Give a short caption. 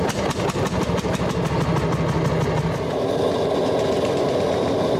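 Vintage Landini single-cylinder two-stroke hot-bulb (testa calda) tractor engines running with a steady, even exhaust beat. The sound changes abruptly a few times as different tractors are heard.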